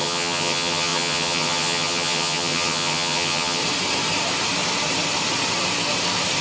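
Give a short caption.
Band sawmill blade cutting lengthwise through a large squared teak log, a steady sawing noise.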